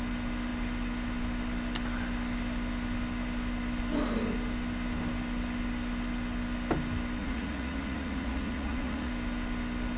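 Steady electrical hum and hiss of the recording setup, with two faint clicks about one and a half and six and a half seconds in.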